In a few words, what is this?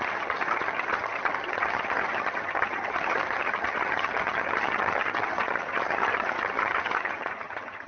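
applause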